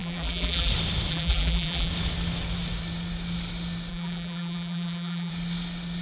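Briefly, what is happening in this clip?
Jet ski engine running under way, its tone holding steady and stepping up and down a few times as the throttle changes, over rushing water and wind on the microphone.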